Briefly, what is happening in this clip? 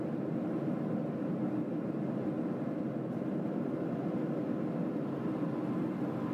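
Steady cabin noise inside a Boeing 737 airliner in flight: the jet engines and rushing airflow make a constant low roar, with a faint steady whine above it.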